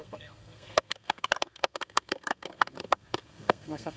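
A rapid, irregular run of sharp clicks and knocks, starting about a second in and lasting a little over two seconds.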